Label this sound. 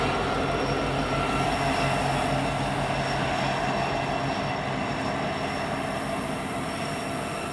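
freight train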